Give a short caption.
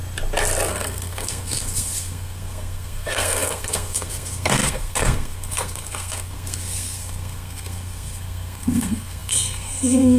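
Handheld tape runner laying adhesive onto cardstock in repeated short scratchy strokes with clicks, mixed with the rustle and tap of cardstock being handled.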